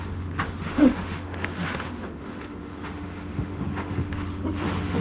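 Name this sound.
crowd voices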